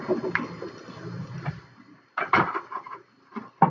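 Metal kitchen utensils clinking as a utensil drawer is rummaged for a spatula, then the metal spatula knocking and scraping on a metal baking sheet. A few sharp clinks with pauses between them.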